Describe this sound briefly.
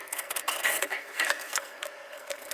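A utility knife cutting through a corrugated cardboard box, with dense scratchy scraping and crackling clicks as the cardboard is sliced and handled.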